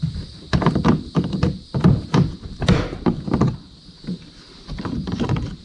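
Plastic front bumper grille of a Mazda 6 being pressed and snapped into its retaining clips: an irregular run of clicks and knocks, the sharpest about two and a half seconds in, thinning out to quieter handling noise in the last couple of seconds.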